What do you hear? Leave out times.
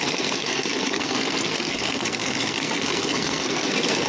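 Volkswagen-based flat-four engines of Formula V racing planes running at power.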